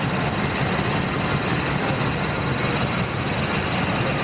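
Decorated truck's diesel engine idling steadily: a dense low rumble with no revving.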